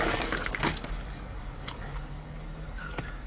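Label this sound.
car crash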